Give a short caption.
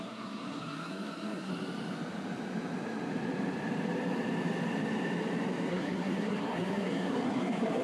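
JR West Thunderbird limited-express electric train pulling out and gathering speed past the platform.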